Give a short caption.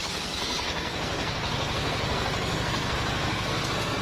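The diesel engine driving a portable circular sawmill runs steadily with a fast pulsing beat. Over it the saw blade whines high as it cuts through a log.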